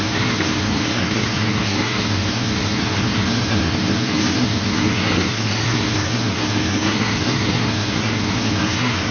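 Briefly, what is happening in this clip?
Steady rushing wind noise on the nest-camera microphone.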